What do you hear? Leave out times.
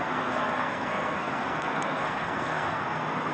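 Outdoor soccer-field ambience.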